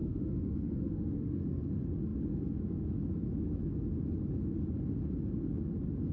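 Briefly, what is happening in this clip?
Steady low rumble of a vehicle in motion, holding an even level throughout.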